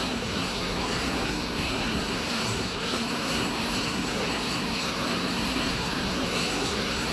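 Jet aircraft engines running on an airfield, heard as a steady, even rushing noise with a faint high whine.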